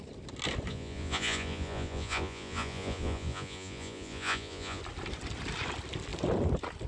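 A metal shovel scraping and knocking against stones and mud in several separate strokes, over a steady low rumble of wind on the microphone.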